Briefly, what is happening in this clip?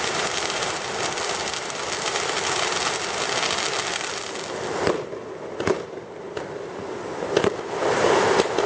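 Fireworks.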